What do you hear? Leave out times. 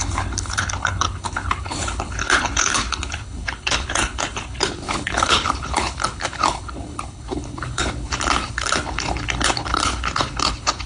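Shiba Inu puppy biting and chewing a hard baked dog biscuit held in a hand.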